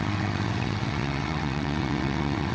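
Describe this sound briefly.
Ride-on lawn mower's engine running steadily while it mows grass.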